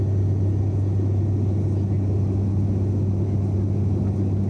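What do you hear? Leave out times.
Cabin noise of an ATR 72-600 turboprop in flight, heard from the seat beside the propeller: the Pratt & Whitney PW127 engine and its propeller running steadily, a loud low drone with a deep hum.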